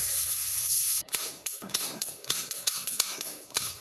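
Sausages sizzling on a hot steel griddle plate for about a second, cut off abruptly. Then a run of roughly a dozen sharp, irregular clicks over about three seconds, from a hand-held stove lighter being clicked at the alcohol burner's fuel cup.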